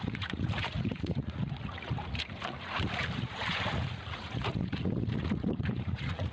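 Wind buffeting the microphone and choppy sea water washing against a small outrigger boat's hull, with scattered knocks, drips and splashes as a wet triple-layer net is hauled in by hand over the side.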